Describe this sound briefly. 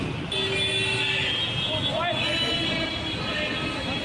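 Several people talking over steady road traffic noise, with cars running close by.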